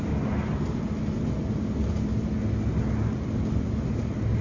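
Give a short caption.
MAZ 205 articulated city bus heard from inside the cabin while driving: steady engine drone and road noise.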